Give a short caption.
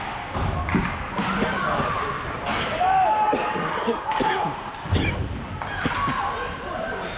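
Ice hockey game in an indoor rink: repeated thuds and slams of the puck and players against the boards, amid shouting voices that carry through the large hall.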